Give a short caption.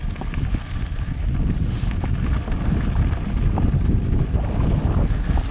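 Mountain bike rattling over a rough track, with irregular clicks and knocks, while wind buffets the helmet camera's microphone.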